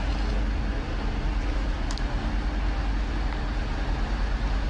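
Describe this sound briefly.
Large catamaran ferry's engines running and its propulsion churning the water.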